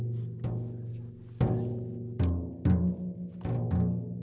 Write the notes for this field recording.
trommelworkshop mit kindern im projektraum des medienprojektes "bild + ton"